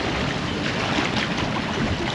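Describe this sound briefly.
Seaside ambience: small waves washing against shoreline rocks, with wind across the microphone, steady throughout, and a few short clicks.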